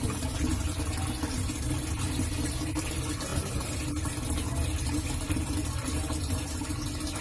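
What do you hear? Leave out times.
National NA-733H top-load washing machine filling: a steady stream of water pouring from the inlet into the tub of clothes.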